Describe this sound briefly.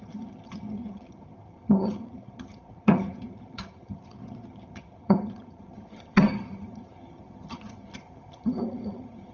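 Granite pestle pounding and grinding lime slices and red chillies in a granite mortar.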